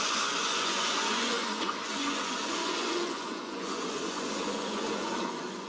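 Vehicle engine running steadily as the motorhome drives past, fading out near the end.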